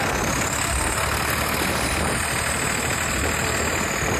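Tractor engine running steadily under way, a continuous low rumble mixed with road noise, swelling slightly about a second in.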